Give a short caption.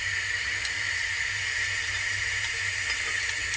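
Hot oil sizzling steadily in a frying pan around a floured strand of string cheese dropped in as a test piece, a sign the oil is hot enough to fry.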